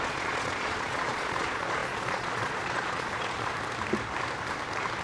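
Audience applauding, a steady spread of many hands clapping.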